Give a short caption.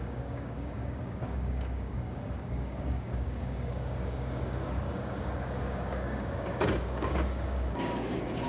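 Bobcat E42 mini excavator's diesel engine running as it digs.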